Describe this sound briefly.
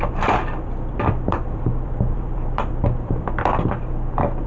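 Toy tow truck's plastic body and parts cracking, snapping and crunching under cowboy boots.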